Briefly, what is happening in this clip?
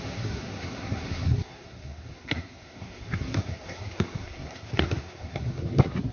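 Players' voices calling out on an open court.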